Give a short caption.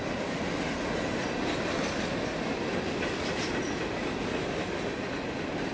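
Empty freight hopper cars of a coke train rolling past, steel wheels clacking over the rail joints in a steady, loud rush of rail noise.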